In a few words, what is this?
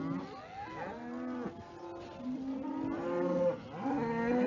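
cattle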